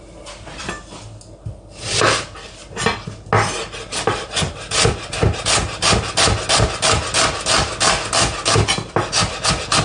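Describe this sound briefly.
A red onion being peeled with a kitchen knife, the papery skin scratching and crackling, with an occasional knock on the wooden cutting board.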